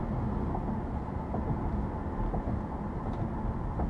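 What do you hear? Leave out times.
Car driving on a road.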